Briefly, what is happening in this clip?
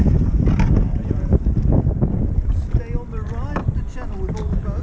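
Wind buffeting the microphone in a steady low rumble, with canoe paddles dipping into canal water and brief snatches of voices.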